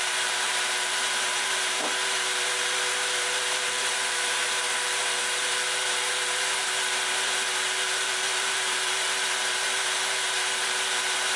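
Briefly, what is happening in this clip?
Homemade CNC router running steadily: a high spindle whine and hiss as the bit cuts slots in a white sheet.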